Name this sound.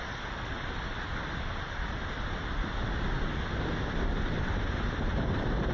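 wind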